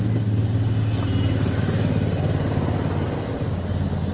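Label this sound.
wiper switch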